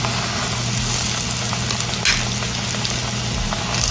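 Flour-coated chicken pieces sizzling steadily in hot frying oil as more pieces are laid into the pan, with one sharp click about halfway through.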